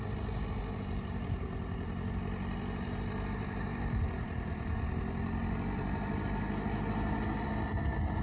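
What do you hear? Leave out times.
Heavy diesel construction machinery working, its engines running continuously and swelling and easing in loudness.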